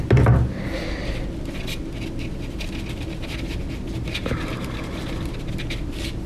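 Paintbrush scratching and dabbing oil paint onto a small canvas in faint short strokes. About half a second to half a second in, three sharp knocks stand out, the loudest sounds here.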